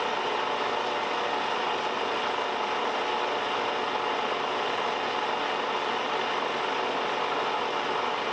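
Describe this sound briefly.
Metal lathe running steadily with its spindle turning, an even mechanical whir.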